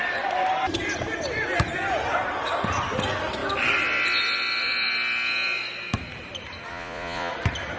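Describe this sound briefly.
Gym game sounds: a basketball bouncing on the hardwood, sneakers squeaking and indistinct voices in a large hall.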